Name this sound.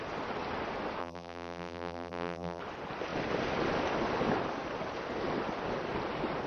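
rushing noise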